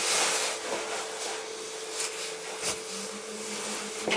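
Fabric rustling and rubbing as clothing and gear are handled, loudest at the start, with a few light knocks over a faint steady hum.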